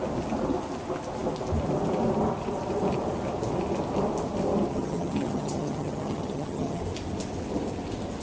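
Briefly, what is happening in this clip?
Steady rain with scattered drop ticks, under rolling thunder.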